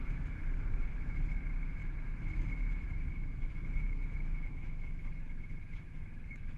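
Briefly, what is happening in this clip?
WSK 125's single-cylinder two-stroke engine, fitted with CDI ignition and a Dellorto PHBG carburettor, pulling through the gears on the move, its note rising in pitch in several pulls before it eases off for the rest. Heavy wind rumble on the bike-mounted microphone runs underneath.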